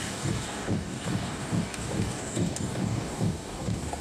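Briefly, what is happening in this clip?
Rain and gusting wind on a stopped car.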